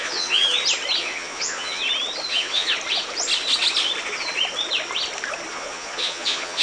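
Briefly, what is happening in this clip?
A racket of many birds calling at once, an intense cacophony of chirps, rapid trills and short whistles, over the soft steady rush of a river running over stones.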